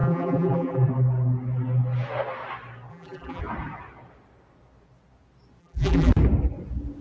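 A low-flying twin-engine Piper's engines drone steadily, heard through a doorbell camera's microphone, and fade out about three and a half seconds in. Around two seconds later comes a sudden loud boom lasting about a second: the plane crashing and exploding.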